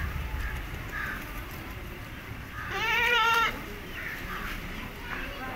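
A single wavering animal call, under a second long, about three seconds in, over faint distant voices.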